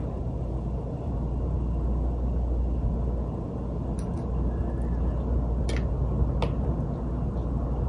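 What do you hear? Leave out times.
A steady low rumble, with a few light clicks of a metal fork against a plastic bowl while eating noodles.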